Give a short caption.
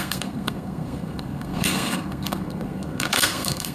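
Thin clear plastic takeout food container being handled and opened.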